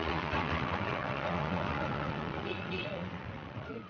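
A road vehicle passing by, its noise fading away over a few seconds.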